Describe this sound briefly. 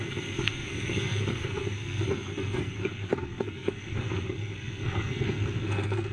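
7ECA Citabria's piston engine and propeller running steadily while the plane taxis over a grass strip, with frequent rattles and clatter from the airframe rolling over rough turf.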